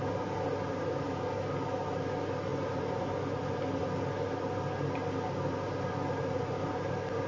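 Steady whirring hum of a kitchen appliance fan, with several constant tones over an even rush of air.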